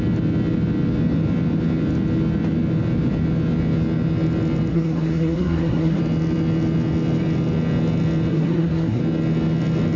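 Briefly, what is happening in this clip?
Cabin noise of a Boeing 737-800 climbing after takeoff: the steady rush of its CFM56-7B turbofans and the airflow, with several steady humming engine tones over it.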